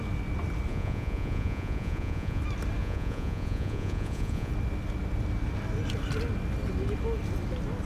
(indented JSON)
{
  "title": "Rue de lArmide, La Rochelle, France - Passerelle toute neuve & Confinement 2",
  "date": "2020-11-12 14:17:00",
  "description": "En début d'après midi, piétons, cyclistes et vélos circulent dans un calme remarquable lorsque la passerelle tout récemment refaite s'ouvre.....passent 2 catamarans, puis la passerelle se referme.... Belle écoute!\n4xDPA4022, cinela cosi et Rycotte, SD_MixPré6",
  "latitude": "46.15",
  "longitude": "-1.15",
  "altitude": "1",
  "timezone": "Europe/Paris"
}